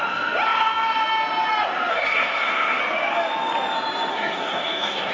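Crowd cheering and shouting, with many voices holding long shouts over one another.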